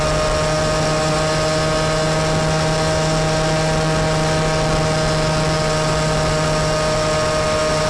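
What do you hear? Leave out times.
Moped engine running loud and close at a steady, unchanging pitch while the moped is ridden.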